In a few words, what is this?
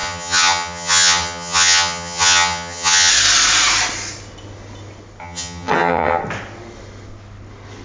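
spray bottle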